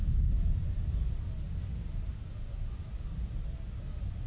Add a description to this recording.
inside church ... outside approaching thunderstorm ... open lavalier mics on T bar on mini tripod ... background noise ...